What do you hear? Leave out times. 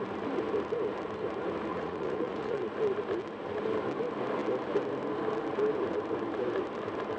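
Steady road and tyre noise of a car cruising at freeway speed, heard from inside the car, with a faint, muffled talk-radio voice underneath.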